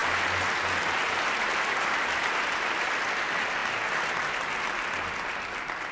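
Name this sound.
applause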